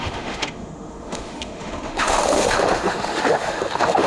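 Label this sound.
fishing reel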